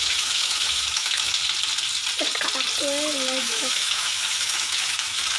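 Green chilli, ginger and garlic paste sizzling as it fries in hot oil in a kadhai, stirred with a steel ladle. The sizzle is steady throughout.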